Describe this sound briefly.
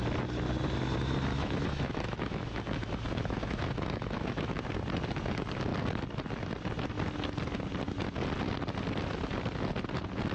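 BMW R1250 RT's boxer twin engine running steadily under way at speed, mixed with heavy wind rush over the microphone.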